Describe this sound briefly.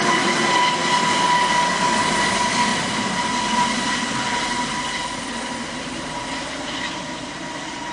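Aérospatiale AS 365 Dauphin helicopter flying low overhead just after take-off.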